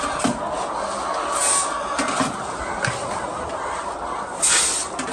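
A large flock of chickens clucking, with feed poured from a metal bucket into hanging tube feeders in three short rushes and a few metal clinks.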